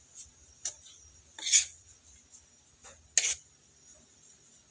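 Metal spoon scraping and clinking against a plate while tossing clam meat in dry flour: a handful of short, faint scrapes, the loudest about two seconds in and another about three and a half seconds in.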